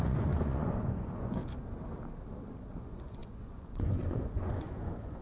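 Aerial firework shell bursting with a sharp bang, followed by a rumbling echo that fades over about two seconds. A second bang comes about four seconds in, with a shorter rumble after it.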